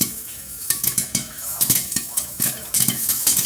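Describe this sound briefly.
Popcorn kernels popping in an oiled frying pan under a glass lid.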